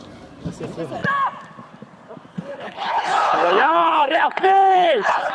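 Men shouting on a football pitch: loud, drawn-out yells that rise and fall in pitch, starting about two and a half seconds in and lasting a couple of seconds, after quieter voices and a few sharp knocks.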